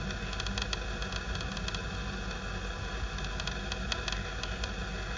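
Steady background hiss with a low hum, and a few faint short ticks scattered through it.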